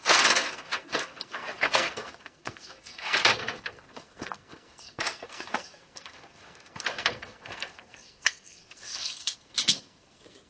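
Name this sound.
stepladder, birds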